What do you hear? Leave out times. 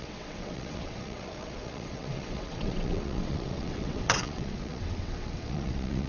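Severe thunderstorm heard through a window: rain and gusting wind.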